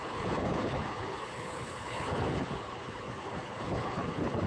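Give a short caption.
Passenger train running along the track, heard from an open carriage window: a steady rumble and rush of wheels on rails.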